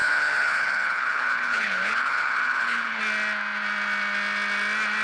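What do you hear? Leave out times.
Sport motorcycle engine running hard at high revs on a racetrack.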